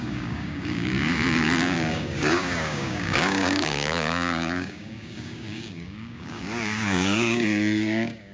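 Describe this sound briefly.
Dirt bike engine revving up and down as the bike accelerates and shifts, its pitch rising and falling with each burst of throttle.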